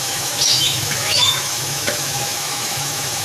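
Plastic chopper bowl squeaking and scraping against an aluminium pan as chopped onion is knocked out of it: two short squeaks about a half and one and a half seconds in, the second falling in pitch, then a light knock, over a low steady hum.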